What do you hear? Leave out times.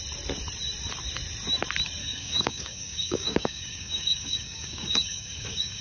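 Footsteps on a dry, grassy dirt path, heard as scattered sharp snaps and clicks.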